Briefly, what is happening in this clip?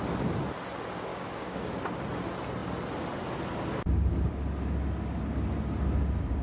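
Wind buffeting the microphone and sea water rushing past a moving sport-fishing boat.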